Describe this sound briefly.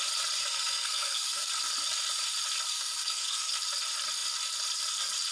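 Sliced garlic sizzling steadily in hot oil in an aluminium pot, a dense crackling hiss as it is sautéed.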